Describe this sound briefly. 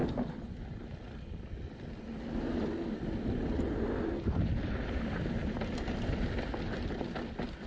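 Wind buffeting the microphone over the rumble and rattle of a mountain bike running down a dirt downhill trail.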